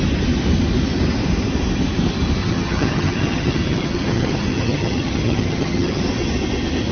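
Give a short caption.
Freight cars of a long train rolling past on steel wheels: a steady, low rail noise that holds at one level.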